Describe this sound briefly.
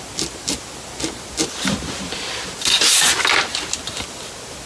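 Small taps and scratches of a pen and a clear acrylic ruler on fabric over a cutting mat.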